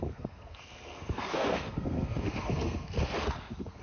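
Wind buffeting the microphone in low gusts, with small waves washing onto the beach in a couple of brief surges.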